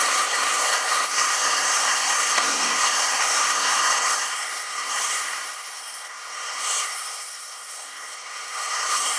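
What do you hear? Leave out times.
A wood lathe runs with a steady motor whine while a gouge cuts into the face of a spinning disc of softwood 2x8 construction lumber. The cut is a hissing, shearing sound that swells and fades with each pass as the face is dished out.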